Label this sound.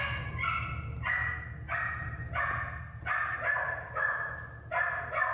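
dog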